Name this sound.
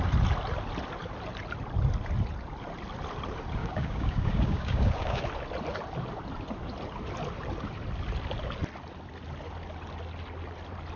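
wind and waves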